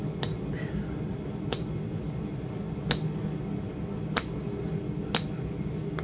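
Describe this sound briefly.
Flakes snapping off the edge of a raw flint point under a hand-held pressure flaker.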